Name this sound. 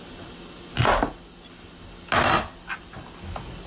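kitchen knife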